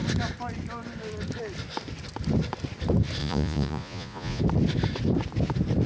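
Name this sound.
footsteps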